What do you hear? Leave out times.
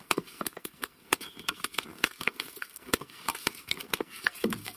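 Split firewood knocking and clattering as the pieces are handled and loaded, with many sharp knocks in quick succession.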